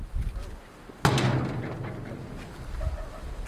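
A single loud metallic clank about a second in, with a short ringing decay, from a green steel bar gate being worked open. Crowd voices murmur underneath.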